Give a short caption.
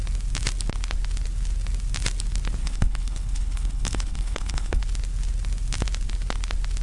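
Static-like crackling.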